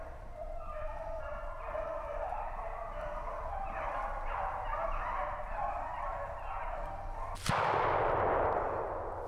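A pack of beagles baying as they run a rabbit, several voices overlapping, then one shotgun shot about seven and a half seconds in, its report rolling on for about two seconds.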